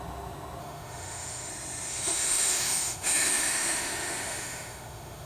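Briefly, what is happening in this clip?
A person breathing heavily through the nose close to the microphone.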